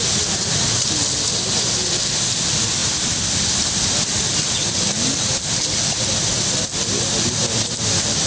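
Steady, even hiss of rushing canal water, with faint voices under it at times.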